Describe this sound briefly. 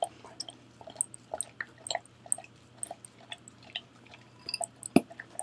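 A dog licking peanut butter out of a clear bowl held to its face: faint, irregular licks and small tongue clicks.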